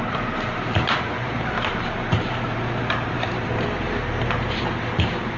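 Hands kneading crumbly dough in a stainless steel bowl, with a handful of sharp, irregular ticks and knocks against the metal bowl.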